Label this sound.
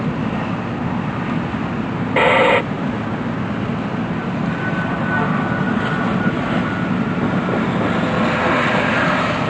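traffic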